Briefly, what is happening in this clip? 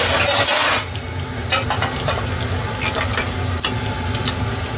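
Sardine fish balls deep-frying in a pot of oil: the oil is bubbling and crackling with scattered sharp pops.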